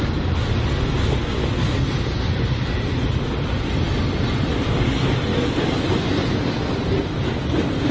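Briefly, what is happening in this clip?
BNSF freight train cars rolling past at steady speed, a continuous heavy rumble of wheels on rail.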